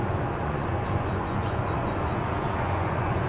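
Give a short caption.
Boeing 737-700's CFM56-7B jet engines running as the airliner rolls out and taxis after landing: a steady jet rumble with a whine.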